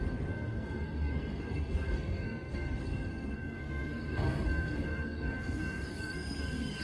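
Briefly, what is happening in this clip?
Freight train of autorack cars rolling past at a grade crossing: a steady rumble and clatter of wheels on the rails.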